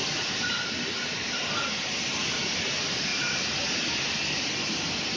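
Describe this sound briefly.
Wine bottling line machinery running.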